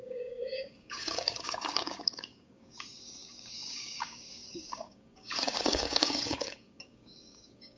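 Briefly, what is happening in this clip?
A person sipping wine and slurping it, drawing air through the wine in the mouth in a few short bursts with a longer hiss between them.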